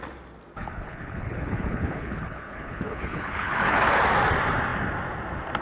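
Loud rushing wind noise on the microphone of a moving bicycle. It jumps up about half a second in and swells to its loudest around three and a half seconds in.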